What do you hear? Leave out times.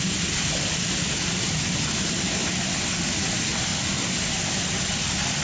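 Steady outdoor background noise, an even hiss with a low hum and no distinct events.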